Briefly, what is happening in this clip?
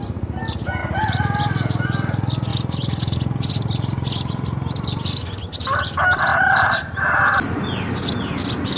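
House sparrows chirping.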